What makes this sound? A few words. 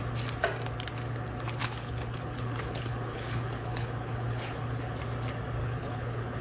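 frying pan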